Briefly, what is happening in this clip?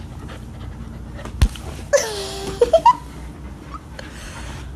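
Bernese mountain dog puppy panting, with scattered light clicks and taps.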